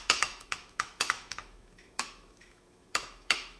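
Spoon clinking and scraping against a small glass bowl while stirring a sauce, about two or three sharp taps a second, with a pause of about a second midway.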